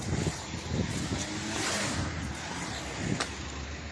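Muffled street traffic and rumbling handling noise picked up by a phone camera left recording while it is carried, with a short knock about three and a half seconds in.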